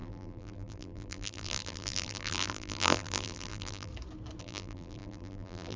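Clear plastic wrapping on a pack of trading cards crinkling as it is handled, a dense run of quick crackles about one and a half seconds in that thins out toward the end.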